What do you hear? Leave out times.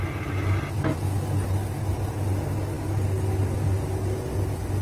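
Steel ladle clinking and scraping against an empty wok a handful of times as the wok heats until it smokes, over a steady low hum from the stove.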